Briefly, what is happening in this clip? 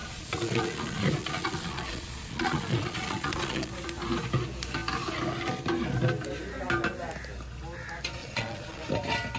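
Long metal ladle stirring and scraping chicken korma in a large metal degh, with irregular clinks and scrapes of metal on metal.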